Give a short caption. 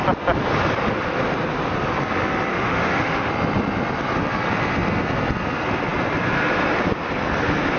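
Sport motorcycle being ridden, heard from onboard.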